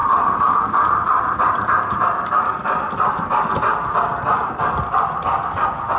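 Model steam locomotive's DCC sound decoder playing steady exhaust chuffs, about three beats a second, over a hiss of steam, growing fainter as the locomotive runs away.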